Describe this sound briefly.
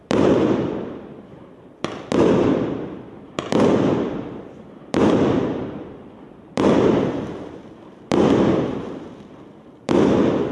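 A Piroff 'Romantika' 19-shot, 1.2-inch consumer fireworks cake firing.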